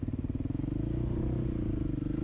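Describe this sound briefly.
Husqvarna 450 single-cylinder four-stroke motorcycle engine running under way, its revs repeatedly rising and falling as the rider rolls the throttle on and off. Wind noise rumbles on the microphone.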